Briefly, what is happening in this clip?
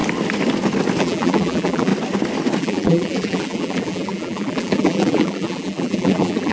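Mountain bike riding down a rough dirt trail: tyres rolling over dirt and rock and the bike rattling.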